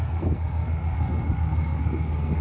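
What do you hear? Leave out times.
ProCharger-supercharged engine of a Chevy OBS pickup idling with a steady, evenly pulsing exhaust rumble.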